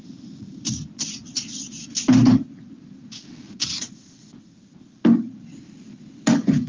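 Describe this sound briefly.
Felt whiteboard eraser wiping across a whiteboard in a series of short rubbing strokes and light knocks.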